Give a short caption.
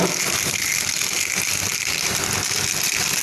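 Ampalaya (bitter melon) and egg sizzling in a stainless steel pan over a gas flame: a steady frying hiss.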